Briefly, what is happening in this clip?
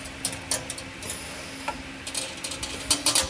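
CNC wire bending machine running as it feeds and bends 4.5 mm wire.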